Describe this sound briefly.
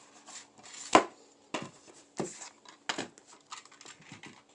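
Plastic DVD cases and small toy cars being handled and set down.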